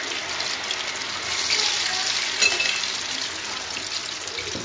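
Potato fries deep-frying in hot oil, sizzling and crackling steadily. A single sharp click stands out a little past halfway.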